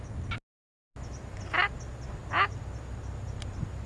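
Mother long-tailed macaque giving two short, harsh, quack-like calls just under a second apart. The sound cuts out completely for about half a second shortly before the calls.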